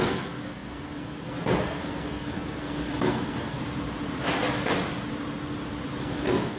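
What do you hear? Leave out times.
Thin paratha dough being lifted and slapped down onto a stainless-steel table to stretch it.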